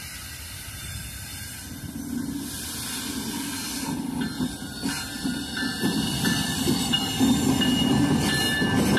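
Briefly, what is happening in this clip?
CSX freight train passing close by.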